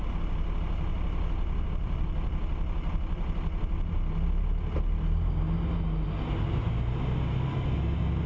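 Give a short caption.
Car cabin noise picked up by a dashcam's microphone.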